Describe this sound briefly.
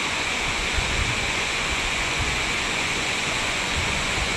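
Steady rushing of a waterfall and its rocky stream: an even hiss of falling water that holds without change.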